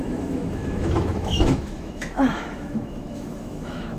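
Cabin noise inside a Sprinter stopping train: a steady low rumble, with a heavier thump about one and a half seconds in.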